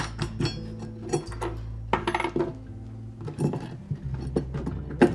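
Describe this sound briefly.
Small steel hardware clinking: washers, lock washers and hex nuts being handled and threaded by hand onto 1/4-20 bolts through a galvanized metal bracket.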